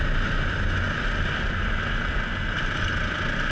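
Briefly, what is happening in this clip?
Four-stroke single-cylinder trail bike engine running on the move, heard from the bike itself with wind noise on the microphone.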